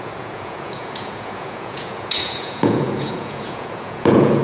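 Metal tool clinks and knocks as the connecting-rod cap bolts of an engine are tightened with a socket and T-handle: a sharp ringing clink a little past two seconds in, then two heavy knocks, the second near the end and the loudest.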